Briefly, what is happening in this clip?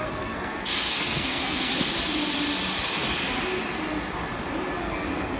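Hankyu 3300 series electric train standing at a platform.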